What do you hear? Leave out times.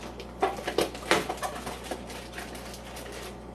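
A plastic fish bag crinkling and rustling as it is opened and handled.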